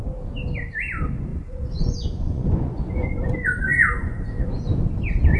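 Small birds chirping, short falling calls repeated in quick little clusters over a low steady rumble. Near the end a rush of noise swells up and cuts off abruptly.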